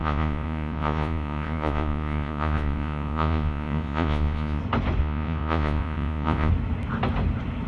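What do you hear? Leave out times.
Kanto Railway KiHa 2000 diesel railcar running along the line, heard from the front of the cabin: a steady low engine drone with the wheels clicking over rail joints.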